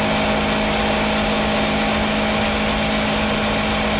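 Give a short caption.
Kawasaki Versys 650's parallel-twin engine running at a steady cruise, its pitch holding constant, over a steady rush of wind and road noise from riding at speed.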